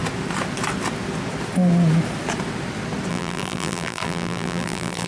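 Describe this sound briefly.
Tarot cards from the John Holland Psychic Tarot of the Heart deck being drawn and set down on a slatted stand: faint scattered clicks and taps of card stock.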